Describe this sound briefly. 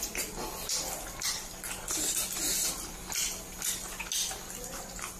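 Close-up eating sounds: fingers mixing and scooping rice and gravy in a steel bowl, with many small wet clicks and a few louder clinks and knocks against the metal bowl, scattered irregularly.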